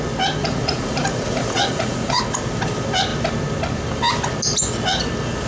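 Lovebirds giving a string of short chirps, one or two a second, with a louder, higher squawk just before four and a half seconds in.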